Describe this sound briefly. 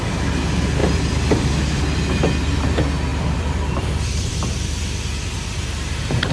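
Train pulling into a station.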